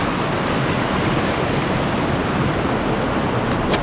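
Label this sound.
stream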